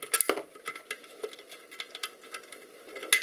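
Irregular light clicks and taps of a screwdriver and hand tools against the metal housing of a flare dispenser unit as a fastener is worked loose, with a quick cluster of clicks near the end.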